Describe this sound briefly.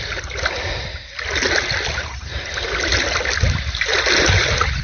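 Shallow water sloshing and splashing as a large sturgeon, just released, swims off through it. The sound comes and goes in irregular swells, over a low rumble of wind on the microphone.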